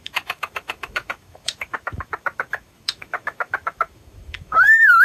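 Cockatiel making three runs of rapid clicks, about ten a second, then one short loud whistle that rises, dips and rises again.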